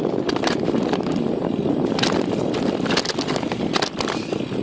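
Wind buffeting the microphone and the tyre rumble of a mountain bike rolling fast over a rough lane. Several sharp rattles and knocks come at irregular moments as the bike jolts over bumps.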